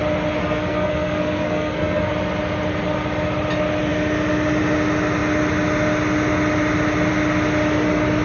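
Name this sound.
machinery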